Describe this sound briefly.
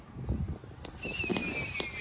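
Fireworks display: a rapid, irregular run of sharp bangs from aerial shells bursting.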